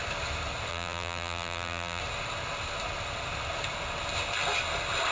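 Steady hiss of background recording noise in a quiet room, with rustling sounds starting near the end.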